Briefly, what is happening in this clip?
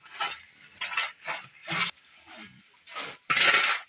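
Metal shovels scraping and scooping through a heap of sandy soil mix, in irregular strokes with clinks of the blades on the ground.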